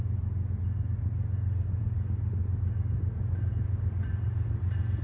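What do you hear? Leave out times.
BNSF GE diesel-electric locomotives, an ES44DC leading a C44-9W, approaching under power with a freight train: a steady low engine rumble that grows louder as they draw near.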